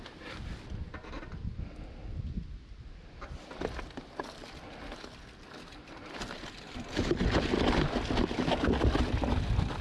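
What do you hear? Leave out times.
Giant Trance 29 full-suspension mountain bike riding over a rocky trail strewn with dry leaves: tyres rolling through the leaves and over rocks, with frequent sharp knocks and rattles of the bike.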